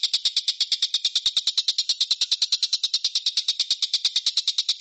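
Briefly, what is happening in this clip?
Tengkek (kingfisher) call on a masteran tutor recording: a rapid, unbroken stream of harsh, high chattering notes, fast and tightly packed.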